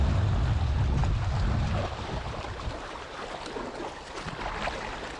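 Wind buffeting the microphone with a heavy low rumble for the first two seconds, over the steady wash of sea waves on a rocky shore; a brief shouted voice near the end.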